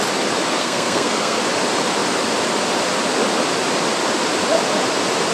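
Steady rushing of a mountain stream's flowing water.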